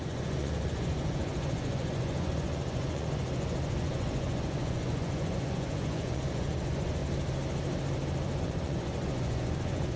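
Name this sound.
helicopter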